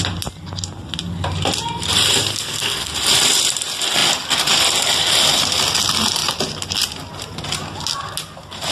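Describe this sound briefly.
White decorative pebbles being placed by hand on potting soil: irregular clicks of stone on stone, with crunching and rustling, in uneven bursts and short pauses.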